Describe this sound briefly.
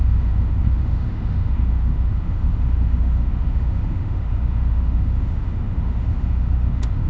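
Low, steady rumble of a freight train of covered hopper cars rolling past, heard from inside a stopped car.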